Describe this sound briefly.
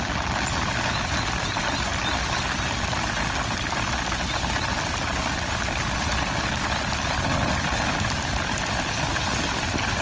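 Light rain pattering steadily on wet stone and leaves.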